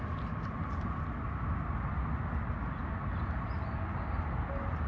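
Steady outdoor background noise with a low rumble; no barking or other clear dog sounds.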